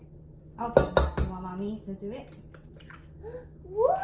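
A few sharp knocks against a stainless steel mixing bowl, about a second in, as an egg is tapped and cracked into it. Fainter clicks follow, with a child's voice in between.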